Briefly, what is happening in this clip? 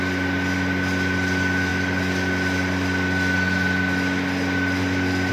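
A steady machine hum with a thin high whine over an even hiss, unchanging throughout.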